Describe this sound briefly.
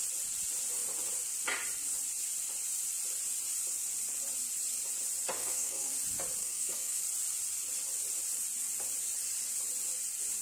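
Fried potatoes and tomato masala sizzling steadily in a kadai, with a few short scrapes and taps of a slotted spatula as they are stirred.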